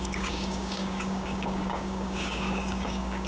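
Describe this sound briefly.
A person chewing food close to the microphone, with scattered small mouth clicks, over a steady low hum.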